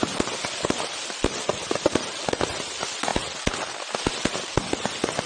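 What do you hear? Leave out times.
Close-range fireworks display: a dense, continuous crackling and popping from many crackling-star shells, with frequent louder bangs of bursting shells mixed in.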